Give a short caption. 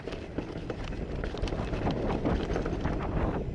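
Mountain bike rolling fast down a rocky dirt trail: tyres crunching over stones and the bike rattling.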